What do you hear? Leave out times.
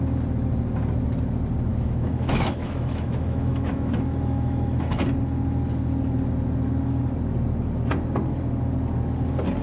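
Mini excavator running steadily while digging, with occasional sharp knocks and scrapes as the bucket works the dirt.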